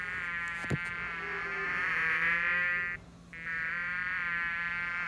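Bee buzzing, a steady drone in two long stretches with a short break a little past two and a half seconds in. A brief click about half a second in.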